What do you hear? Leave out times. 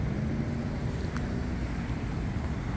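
Steady low rumble of distant road traffic.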